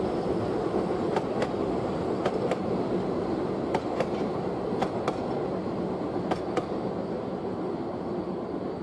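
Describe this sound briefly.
Narrow-gauge steam locomotive 99 1772, an LKM Babelsberg-built tank engine, running past with steam blowing from its cylinders. Its coaches follow with the wheels clicking over the rail joints.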